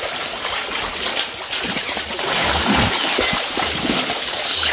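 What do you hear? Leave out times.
Water splashing and sloshing as cattle wade and swim across a flooded creek.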